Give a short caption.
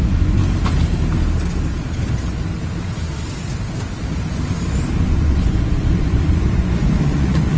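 Plaxton Beaver 2 minibus's diesel engine running as the bus drives along, heard from inside the saloon together with road and tyre noise.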